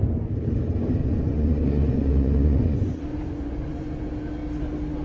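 Low rumble of a bus. About three seconds in it drops quieter and a steady hum takes over.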